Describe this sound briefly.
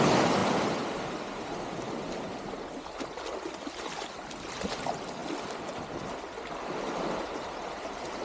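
Small waves breaking and washing up a sandy beach.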